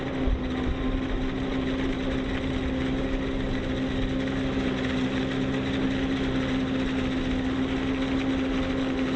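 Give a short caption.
John Deere self-propelled forage harvester chopping maize: engine and chopping and blowing gear running under load with a steady, unchanging pitch.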